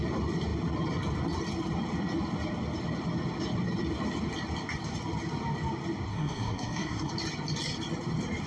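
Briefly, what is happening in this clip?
Cabin noise of a New Flyer XN40 transit bus with a Cummins Westport ISL G natural-gas engine: a steady low engine drone and road rumble that eases off gradually.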